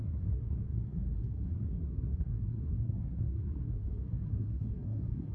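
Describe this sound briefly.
Steady low rumble of a Boeing 737-900's CFM56-7B engines and rushing airflow, heard inside the passenger cabin over the wing as the jet descends on approach with flaps extended.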